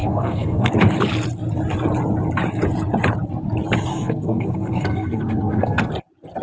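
A small motorboat's engine running steadily with wind and water noise and scattered knocks, then cutting off abruptly about six seconds in as the boat comes alongside a landing, followed by a few brief short sounds.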